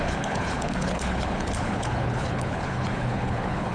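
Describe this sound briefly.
Barber's shears snipping damp hair over a comb: a run of light, irregular metallic clicks.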